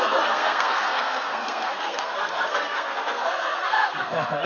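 Studio audience bursting into laughter and applause after a stand-up punchline. It starts suddenly and stays loud, easing slightly near the end.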